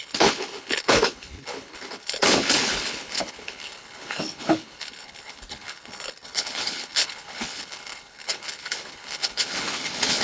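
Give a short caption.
A felled bamboo pole being pulled and hauled through a bamboo thicket: its leaves and branches rustle and swish in long stretches.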